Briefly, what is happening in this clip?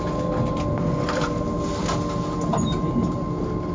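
Inside the carriage of a passenger train running on rails: a steady low rumble with a constant hum, and a few sharp clicks or knocks spread through it.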